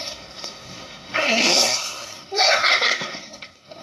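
A squelching, fart-like noise about one and a half seconds in, from slime pressed into a small plastic cup, followed by children bursting into loud laughter.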